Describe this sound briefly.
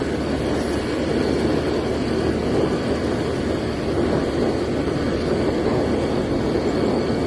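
Small motorbike engine running steadily under way, with wind rushing over the microphone.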